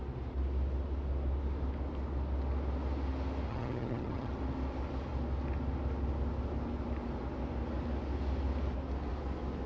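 Harbour tug's diesel engines running hard as it passes, a steady low drone that grows louder about half a second in, over the rush of water from its bow wave.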